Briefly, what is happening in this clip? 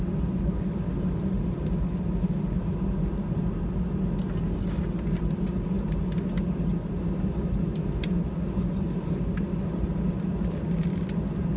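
Cabin noise of an Airbus A320 taxiing, heard from a window seat over the wing: a steady low engine hum and rumble with no change in thrust.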